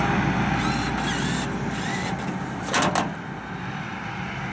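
Ice vending machine's hinged metal bill flap clacking shut, a quick double clack about three seconds in. A low steady rumble before it stops about two seconds in.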